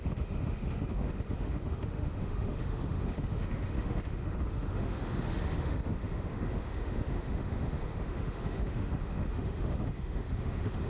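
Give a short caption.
Kawasaki Ninja 250 motorcycle riding at speed, its engine under the heavy, steady rush of wind on the microphone, with a faint whine that drifts in pitch.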